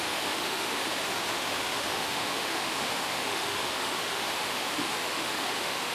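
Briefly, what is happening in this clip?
A night-time rain shower falling steadily: an even hiss that holds unchanged throughout.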